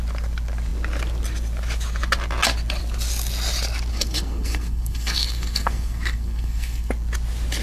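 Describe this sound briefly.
Close-miked handling and opening of a small cosmetics box: scattered crinkles, scrapes and small clicks.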